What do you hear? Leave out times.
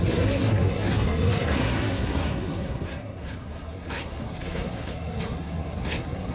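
Double-stack intermodal well cars rolling past close by, wheels clicking over rail joints.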